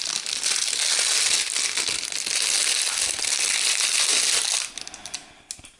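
Thin clear plastic bag crinkling and rustling as a pen is pulled out of it, dying down about four and a half seconds in to a few faint handling clicks.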